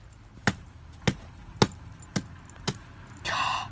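A rock striking an apple on dry grassy ground, smashing it: five sharp strikes about half a second apart. A short breathy sound follows near the end.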